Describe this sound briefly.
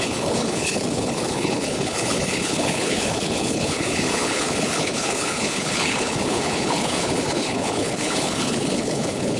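Passenger train running at speed, heard from an open coach doorway: a WDM-3D diesel locomotive working ahead, mixed with steady wheel-on-rail rumble and rushing wind.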